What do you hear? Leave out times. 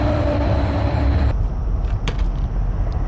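Steady rumble and hiss of traffic passing over a concrete road bridge, with a high steady whine and a faint tone falling slowly in pitch.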